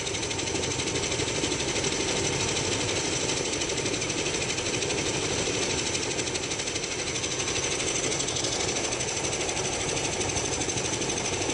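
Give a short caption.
Helicopter running: a rapid, steady rotor chop with thin, steady high-pitched whines above it.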